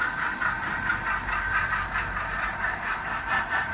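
Model steam locomotive and passenger cars running on layout track: a steady whir with a fast, even rattle of the wheels on the rails.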